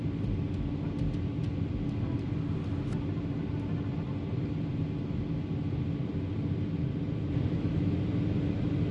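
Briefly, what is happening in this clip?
SANY SY215C excavator's diesel engine running at high speed, about 2,100 to 2,200 rpm, during an engine calibration, with a steady hum over the engine note.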